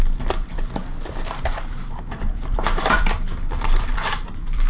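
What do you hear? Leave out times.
Hockey card blaster boxes and foil card packs being torn open by hand: scattered crinkling of wrappers and soft clicks of cardboard and cards.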